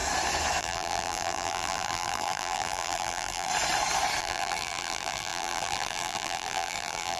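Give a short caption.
Plastic toy car pushed slowly by hand along a rough concrete ledge, its wheels rolling with a steady hiss.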